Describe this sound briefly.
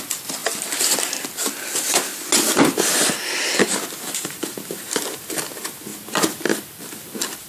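Plastic packaging crinkling and a cardboard model-kit box being handled, with irregular rustling and scattered sharp taps and knocks.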